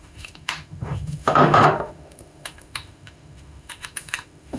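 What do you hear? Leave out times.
Small clicks and light clatter of an Abu Garcia Zenon MG-LTX baitcasting reel being handled as its side plate is opened and taken off.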